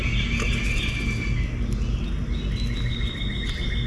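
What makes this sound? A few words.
bird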